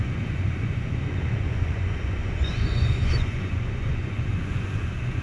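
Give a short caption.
Wind rushing steadily over a helmet-mounted camera's microphone during a descent under an open parachute canopy, with a few brief louder gusts.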